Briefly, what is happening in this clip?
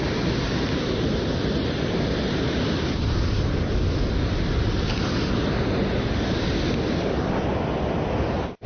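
Steady rushing noise of moving water, with wind buffeting the microphone.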